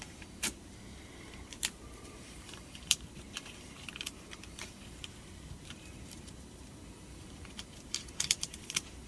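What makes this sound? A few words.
background noise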